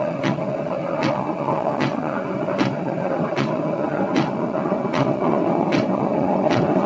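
Steam wand of an Ascaso Dream Up thermoblock espresso machine heating milk in a stainless pitcher, wand tip held under the surface after the foaming: a steady hiss with regular clicks about twice a second.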